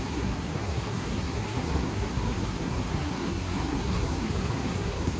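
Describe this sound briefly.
Steady rush of a waterfall and its mountain creek pouring over rock, an even hiss-and-roar noise without breaks.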